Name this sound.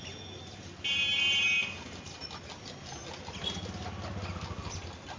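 vehicle horn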